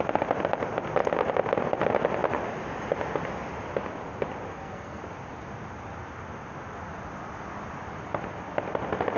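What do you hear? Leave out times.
Distant aerial fireworks display: a dense, continuous run of bangs and crackles from bursting shells.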